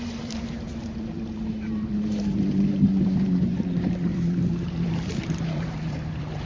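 An engine drones as it passes, loudest about midway and falling steadily in pitch as it goes by.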